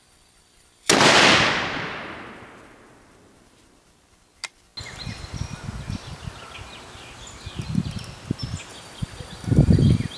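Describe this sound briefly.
Two rifle shots from a Browning A-Bolt II in .338 Remington Ultra Mag fitted with an APS three-port PainKiller muzzle brake.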